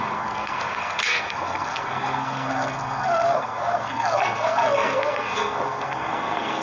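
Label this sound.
puppy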